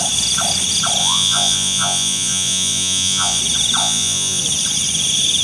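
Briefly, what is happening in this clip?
Insects trilling steadily at several high pitches.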